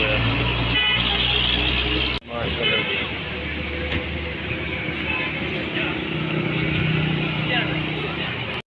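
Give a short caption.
Road and traffic noise from a vehicle driving along a road.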